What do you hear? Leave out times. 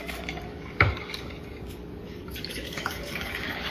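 Lemonade poured from a plastic jug into cups of ice: a steady pouring and filling sound.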